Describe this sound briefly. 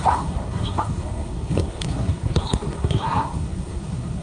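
Ducklings peeping in short, high chirps scattered through, with a few sharp taps and a low steady hum underneath.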